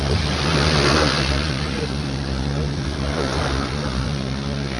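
Steady low engine drone in the background over a hiss of open-air noise, with one sharp click near the start.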